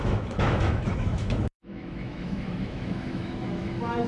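Two heavy thuds on a wooden feeding platform, about half a second apart, with proboscis monkeys at the platform. After a brief dropout, a steady outdoor background noise follows.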